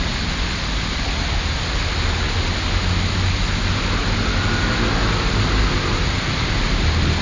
Sec., Fuxing S. Rd., Da’an Dist., Taipei City - Face fountain
Face fountain, busy traffic
Taipei City, Taiwan, 17 July